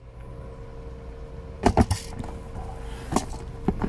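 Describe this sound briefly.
WE Hi-Capa 5.1 gas blowback airsoft pistol magazine being charged from a gas can.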